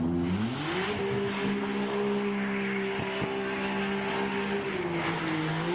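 Maserati MC20's twin-turbo V6 revving up and held at high revs while the rear tyres spin through donuts, the spinning tyres adding a rushing hiss; the revs dip briefly about five and a half seconds in and climb back.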